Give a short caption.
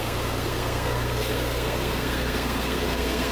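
2009 Nissan Pathfinder's 4.0-litre V6 idling steadily, a low even engine and exhaust drone.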